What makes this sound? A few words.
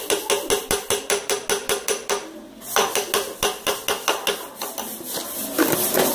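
spoon stirring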